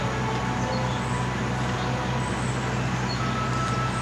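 Steady outdoor background noise: a constant low mechanical hum under an even hiss, with faint, brief high chirps every second or so.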